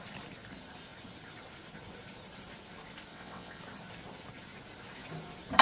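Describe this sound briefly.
Cooking sounds: a utensil stirring and scraping over a faint steady sizzle, with scattered clicks and a couple of sharp knocks.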